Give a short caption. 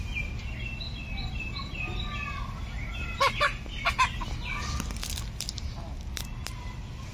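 Desi rooster squawking as it is grabbed by hand.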